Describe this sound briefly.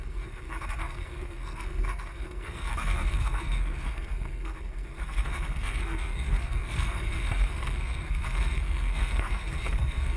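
Wind buffeting the microphone over water splashing against a kayak hull.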